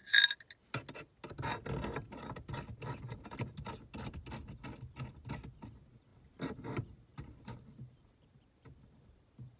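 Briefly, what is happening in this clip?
Metal clinks and rattles from a screw-type lock plate compressor being fitted and turned down on a G-body steering column, with the ignition keys jangling.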